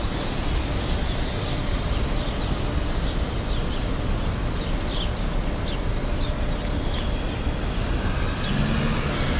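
Downtown street traffic noise: a steady low rumble of passing vehicles, with faint short high chirps through the first part. The traffic grows louder and brighter from about eight and a half seconds in, as if a vehicle passes closer.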